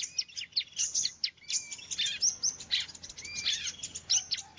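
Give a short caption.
Bird-lure recording of prinia (ciblek) and sunbird (kolibri) calls.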